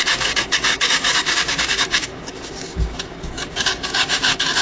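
Small hand file rasping in a slot of a laser-cut plywood kit part, in quick back-and-forth strokes that pause briefly a little past halfway and then resume. The slot is being opened up so a bulkhead fits snug without marking the wood.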